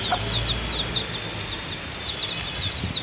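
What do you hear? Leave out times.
Week-old chicks peeping almost continuously in short, high chirps.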